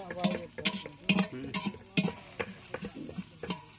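Metal ladle stirring food frying in a large aluminium cooking pot, with irregular scrapes and knocks against the pot several times a second over a light sizzle.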